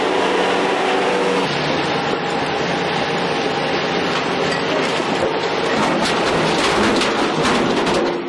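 Bobcat compact track loader's engine running hard, with broken concrete rattling and crashing into a steel truck bed from about four to eight seconds in as the bucket dumps its load. The engine then settles to a quieter steady running.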